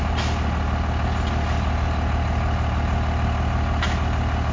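Vehicle engine idling steadily, a low hum heard from inside the cab, with a couple of faint knocks.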